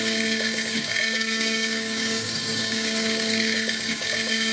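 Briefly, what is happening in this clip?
CNC mill spindle running with a small end mill cutting a Stone Hopea burl wood ring blank as it turns on a fourth-axis rotary chuck. This is a fine finishing pass on the ring's radial sections: a steady whine over a cutting hiss that swells and eases a little.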